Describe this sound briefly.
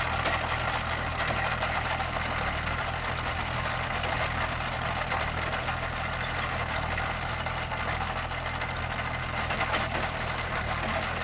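Tractor engine running steadily under load while a tractor-mounted chain trencher cuts through stony soil, its digging chain grinding and clattering.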